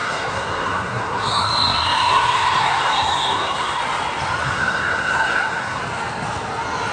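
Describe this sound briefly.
Volleyball gym ambience between rallies: a steady hubbub of players' and spectators' voices, with a ball being bounced on the hardwood court and a few short high squeaks.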